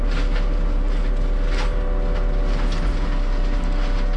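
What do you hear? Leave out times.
Diesel land-clearing machinery running steadily under load, with scattered sharp cracks and snaps of brush and wood breaking.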